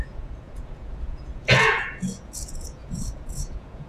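A person drinking from a handheld cup: a short, noisy sip or breath about two seconds in, then a few faint, brief rattles.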